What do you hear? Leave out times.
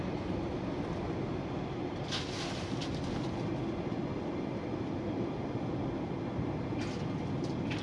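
Freight wagons of an aggregate train rolling past at speed.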